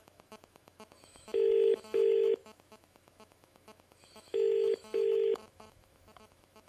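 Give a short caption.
Nokia mobile phone dialling a number: about eleven two-tone keypad beeps.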